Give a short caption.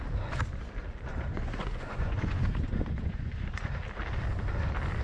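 Wind buffeting a GoPro's microphone during a mountain-bike descent on a dirt singletrack, a steady heavy rumble mixed with the tyres and bike rattling over the rough trail.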